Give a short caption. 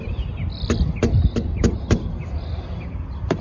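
A cylindrical air filter from a zero-turn mower knocked repeatedly against the mower to shake the dirt out of it: about a dozen sharp knocks in uneven groups.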